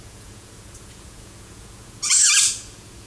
Off Main Street, Helperthorpe, Malton, UK - tawny owl fledglings ...
tawny owl fledglings ... two birds ... dpa 4060s in parabolic to SD 702 ...
England, United Kingdom